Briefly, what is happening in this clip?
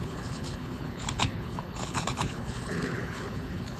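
Wood carving knife whittling a wooden blank, slicing off shavings in short, irregular scraping cuts.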